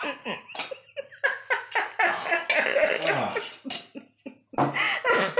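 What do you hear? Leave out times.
A man coughing and sputtering, with some strained laughter, in reaction to a swallowed shot of raw garlic, lemon and honey tonic.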